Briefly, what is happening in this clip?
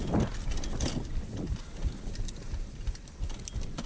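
Mountain bike riding along a dirt trail: tyres rolling over the ground and the bike clattering with many short knocks and clicks over bumps, over a low rumble of wind on the camera microphone.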